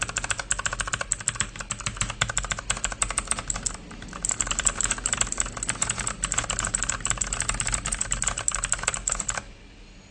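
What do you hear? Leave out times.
Zebronics Zeb-Nitro mechanical keyboard with clicky Outemu Blue switches.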